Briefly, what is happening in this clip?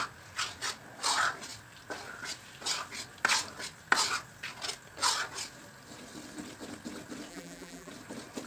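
Steel spatula scraping and knocking against a kadhai while flour is stirred into melted ghee: a run of short, irregular scrapes, a lull.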